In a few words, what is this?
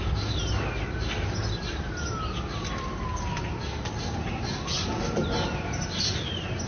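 siren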